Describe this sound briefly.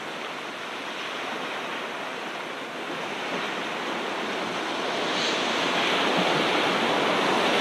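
Ocean surf breaking and washing up the beach.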